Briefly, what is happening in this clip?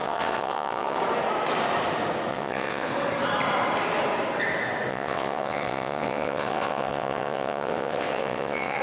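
Badminton rackets hitting a shuttlecock in rallies: a string of sharp pops at irregular intervals. Players' voices and chatter echo around the large sports hall.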